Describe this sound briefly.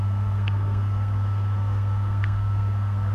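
Steady low electrical hum with a faint higher whine above it, and three faint ticks spread through it.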